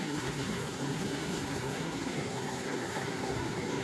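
Kubota DC-105X combine harvester running steadily, its diesel engine and threshing machinery working as it cuts lodged, flattened rice.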